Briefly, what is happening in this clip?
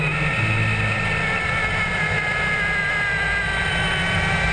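Cummins turbo-diesel pickup engine at full throttle on a drag-strip pass.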